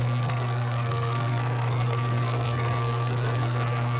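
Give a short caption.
Motor scooter engine running at a steady cruising speed, heard on board while riding: a constant low drone with a thin steady whine above it and a haze of road noise.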